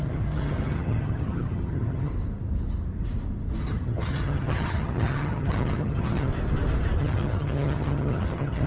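Double-stack intermodal well cars of a freight train passing close by: a steady loud rumble of steel wheels on rail, with a stretch of sharper clattering about halfway through.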